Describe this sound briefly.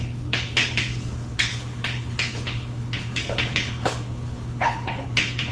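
Chalk writing on a blackboard.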